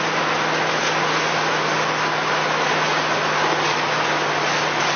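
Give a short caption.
Inside the cab of a 1998 Chevy P30 step van cruising at highway speed: steady road and wind noise over its 5.7-litre V8 running at constant revs, with a low, even drone.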